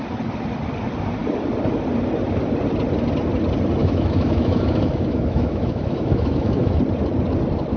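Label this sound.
diesel locomotive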